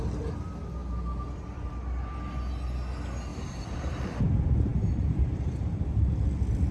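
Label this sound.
traffic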